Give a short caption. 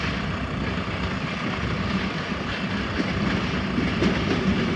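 A PKP Intercity passenger train runs through the level crossing.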